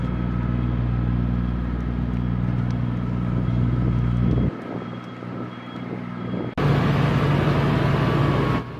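Engine of a large forklift running steadily while towing an M777 howitzer. The engine sound drops away abruptly about five seconds in, comes back suddenly just before seven seconds, and dips briefly again near nine seconds.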